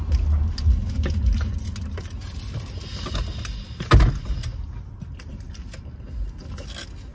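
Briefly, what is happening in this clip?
Close-up eating sounds of a burrito inside a car cabin: chewing and the handling of its foil wrapper and sauce cups on the dashboard.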